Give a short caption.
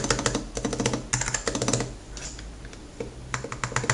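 Keys being pressed rapidly on a Nuphy Air60 HE low-profile magnetic keyboard fitted with Gateron magnetic Jade switches.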